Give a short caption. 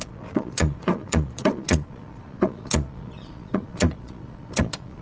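Hand tool tightening the contact screws on a voltage regulator's terminals: sharp metallic clicks of tool on screw and terminal, singly and in quick bunches, over a low steady rumble.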